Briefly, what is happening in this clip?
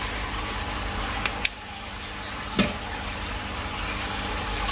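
Aquarium filter running: a steady splash and trickle of water over a low pump hum. A few small clicks cut through it.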